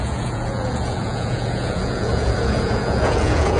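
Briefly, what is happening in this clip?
City street traffic.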